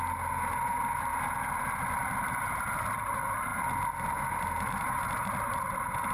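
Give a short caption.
Motorcycle engine running as the bike rides through city traffic, with a steady high whine that wavers slightly in pitch over a low rumble that rises and falls with the throttle.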